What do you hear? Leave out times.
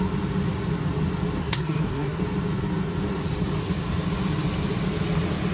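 A steady low mechanical hum.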